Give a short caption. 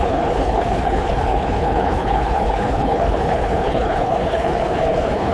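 Tokyo Metro 7000 series electric train with Hitachi IGBT-VVVF control running at speed, heard inside the carriage: a steady rumble of wheels on rail under a steady whine from the drive.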